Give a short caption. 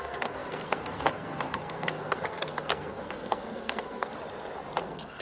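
Live-steam garden railway train running along the track: a steady mechanical rattle with many sharp clicks from the wheels on the rails.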